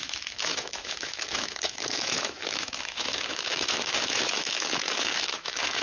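Small plastic bags of diamond painting drills crinkling as they are handled: a dense, irregular crackle that eases briefly about one and a half and five and a half seconds in.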